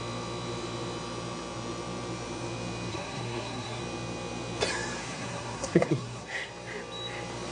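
A steady electrical machine hum, from an appliance running, with a couple of short knocks about five and six seconds in.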